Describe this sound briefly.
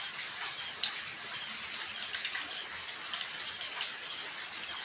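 Steady moderate rain falling on foliage and roofs.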